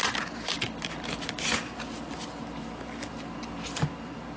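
Tarot cards being handled and laid out on a cloth-covered table: a quick run of sharp card snaps and slaps in the first two seconds, the loudest just after the start, then one soft thump about four seconds in.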